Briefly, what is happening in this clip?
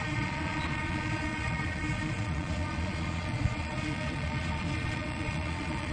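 Yuneec Breeze quadcopter hovering and slowly yawing: its four propellers give a steady multi-tone whine whose pitch wavers slightly.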